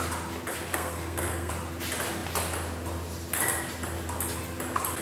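Table tennis rally: the ball clicking off the paddles and the table in quick, irregular succession. A steady low hum runs underneath.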